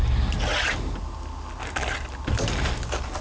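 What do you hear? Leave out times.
Hands handling a shrink-wrapped hockey card box on a table: faint knocks and bumps.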